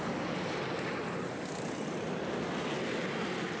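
Racing go-karts with small single-cylinder Predator engines running at speed, a steady loud drone.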